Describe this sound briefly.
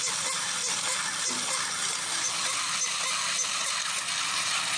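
Walking plush rabbit toys' small battery motors and gearboxes running.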